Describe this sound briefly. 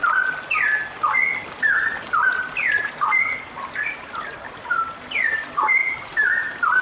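Female straw-headed bulbul (cucak rowo) calling in a long, unbroken run ("ropel").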